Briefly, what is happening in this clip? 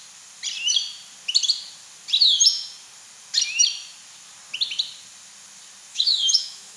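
European goldfinch chirping: quick clusters of short, bright twittering notes.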